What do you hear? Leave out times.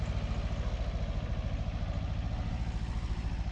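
Small Kubota diesel compact tractor engine running close by, a steady, even, rapid chugging as the tractor drives past.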